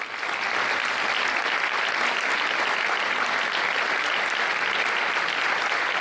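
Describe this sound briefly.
Audience applauding.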